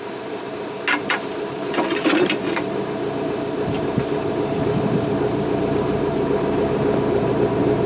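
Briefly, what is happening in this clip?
Steel rock bar knocking and scraping against the steel shroud and excavator bucket as the shroud is pried onto the bucket teeth.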